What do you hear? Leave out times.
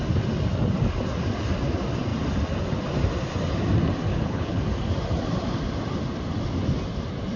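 Ocean surf washing around rocky tide pools, mixed with wind on the microphone: a steady rush with a gusty low rumble.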